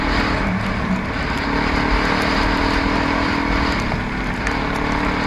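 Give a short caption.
Suzuki DR-Z400E's single-cylinder four-stroke engine running while the bike is ridden over a rough track.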